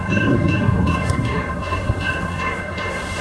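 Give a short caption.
Amtrak GE P42DC passenger locomotive's horn sounding the grade-crossing pattern.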